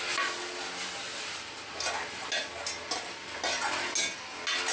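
A metal spoon scraping and clinking against a steel pan as the fried drumstick-flower mixture is emptied into a steel cup, with a string of sharp, irregular clinks over a steady scraping.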